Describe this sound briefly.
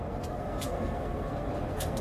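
Two diesel-electric road-switcher locomotives running coupled together, their engines growing steadily louder as they approach and pass close by, with sharp clicks from the wheels on the rails.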